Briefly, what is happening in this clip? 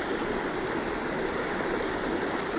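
River water running over a rocky riffle: a steady, even rush.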